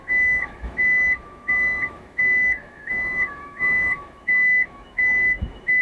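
Toyota Innova Zenix power tailgate opening: its warning buzzer beeps evenly, about one and a half beeps a second, over a faint steady whine from the tailgate's motor. The beeps stop about six seconds in as the tailgate finishes moving.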